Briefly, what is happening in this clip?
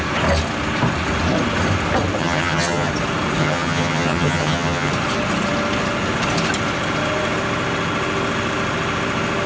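Heavy earthmoving machine's diesel engine running steadily, with sharp knocks now and then.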